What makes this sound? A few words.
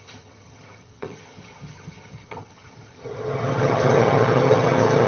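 drill press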